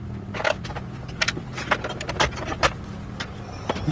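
Screwdriver and plastic trim of a Jeep Cherokee's lower dash panel clicking and clacking as the panel's screws are backed out and the panel is worked loose: a handful of sharp, irregular clicks, the loudest near the end, over a steady low hum.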